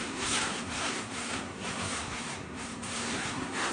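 A painting tool rubbing across the painting surface in repeated scratchy strokes at an uneven pace. A steady low hum runs underneath.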